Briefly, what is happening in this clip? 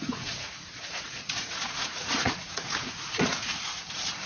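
Hand-picking cucumbers off the vines: leaves rustle and about half a dozen sharp knocks come at irregular intervals as picked cucumbers drop into a plastic bucket.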